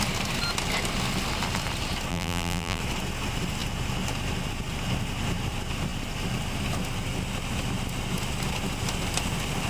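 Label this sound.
rain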